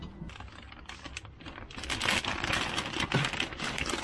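A few light clicks, then from about two seconds in a clear plastic bag rustling and crinkling close by.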